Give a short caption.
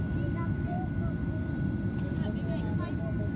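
Cabin noise of a Boeing 737-800 on final approach: a steady low rumble of its CFM56 turbofan engines and rushing air, with a thin steady whine over it.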